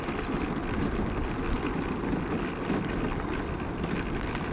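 Zero 10X electric kick scooter riding up a packed-dirt road: a steady rumble of tyres and ride noise with scattered small clicks from stones and rattles.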